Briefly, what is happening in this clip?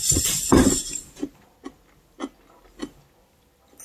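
Mukbang eating sounds close to the microphone: a long hissing slurp of ramen noodles that ends in a sharp knock.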